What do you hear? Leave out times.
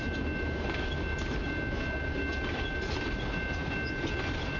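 Long freight train of autorack cars rolling past at close range: a steady rumble of wheels on rail with clickety-clack over the joints. A steady high ringing tone runs underneath throughout.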